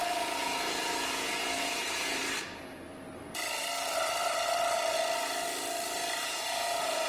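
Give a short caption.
Carbide hollowing tool cutting the inside of a wooden bowl spinning on a wood lathe: a loud, steady scraping hiss of wood being cut.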